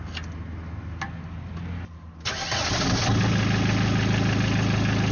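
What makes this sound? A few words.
car engine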